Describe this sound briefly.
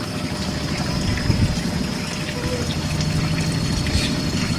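Steady outdoor ambience like trickling water.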